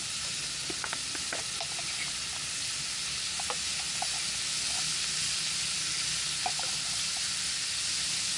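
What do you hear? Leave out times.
Small whole crabs frying in a wok with a steady sizzle.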